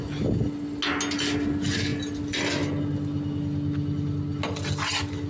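A tipper truck's diesel engine running steadily while a hand tool scrapes and knocks wet iron ore fines off the steel tipper body in a few short strokes. The ore is wet, so it sticks to the body and has to be scraped loose.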